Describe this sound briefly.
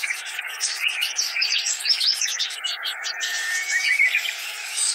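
Reed warblers singing in a busy, continuous run of short, harsh, chattering notes, with a few clearer whistled notes, over a faint steady background hiss.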